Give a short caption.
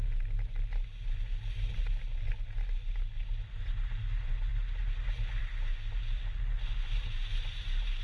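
Wind buffeting the microphone of a camera mounted outside a BMW 320 racing at speed on a snow track. It makes a heavy, steady low rumble, with a hiss of tyres and road noise that swells several times. The engine is mostly buried under the wind.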